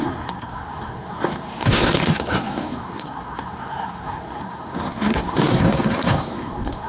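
Foil snack bag crinkling as a hand reaches in for popcorn, in two short bursts about one and a half seconds in and again about five and a half seconds in, with faint small rustles and clicks between.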